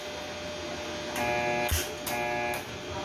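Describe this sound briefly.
Electric arc welding in short tacks.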